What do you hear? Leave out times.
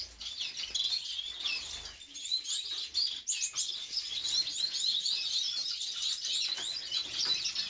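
Many caged finches chirping and twittering together, a dense overlapping chatter of short high calls with no let-up.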